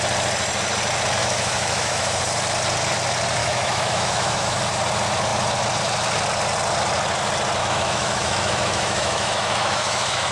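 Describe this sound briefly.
Diesel freight locomotive engines running steadily as a train passes.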